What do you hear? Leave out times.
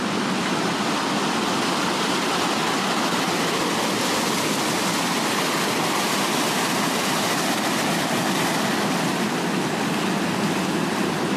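Ocean surf washing over a rocky shore.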